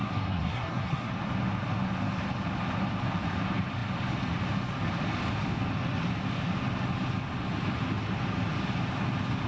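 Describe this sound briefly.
A John Deere combine running under load while harvesting corn: a steady, loud machine drone of engine and threshing with several constant humming tones, unchanging throughout.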